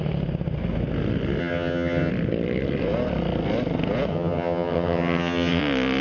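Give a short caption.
Kawasaki KX450F dirt bike's 450 cc four-stroke single-cylinder engine running hard under racing load, its pitch rising and falling as the throttle is worked.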